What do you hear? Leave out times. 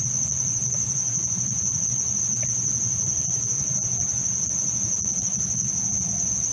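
Crickets singing one steady, unbroken high-pitched trill, over a faint, steady low rumble.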